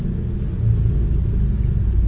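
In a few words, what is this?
spoon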